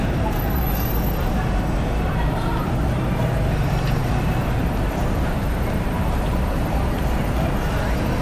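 Downtown street traffic: car engines running and passing in a steady low rumble, with passers-by's voices in the background.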